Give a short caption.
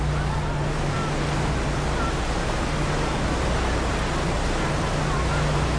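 Passenger ferry under way: its engines hum steadily in the low register beneath the constant rushing of the churned-up wake behind the stern.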